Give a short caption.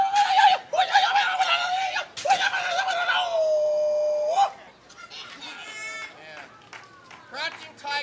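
A person's high-pitched mock crying.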